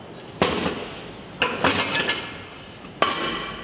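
Thick steel press plate clanking as it is handled and set down: several sharp metal knocks, the last one ringing on for most of a second.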